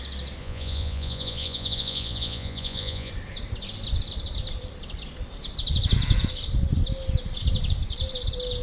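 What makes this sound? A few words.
bird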